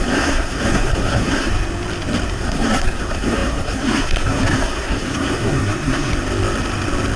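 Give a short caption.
Off-road motorcycle engine running hard, its pitch rising and falling constantly as the rider works the throttle over rough dirt track. Wind rushes past the helmet-mounted microphone, with sharp knocks and clatter scattered throughout as the bike hits bumps.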